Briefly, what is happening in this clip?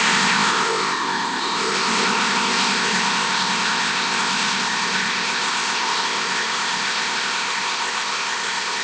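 Corded electric drill running at high speed, drilling holes in a plastic plant pot.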